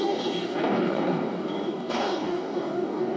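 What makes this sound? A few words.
engine room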